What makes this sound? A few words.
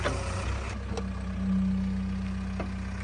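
diesel engine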